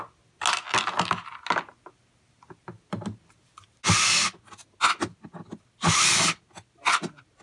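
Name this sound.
cordless drill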